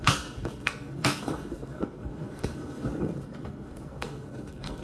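Metal belt-buckle prong jabbing into and tearing through packing tape on a cardboard box: a few sharp clicks and snaps, the two loudest about a quarter second and just over a second in, with smaller ones spread through the rest.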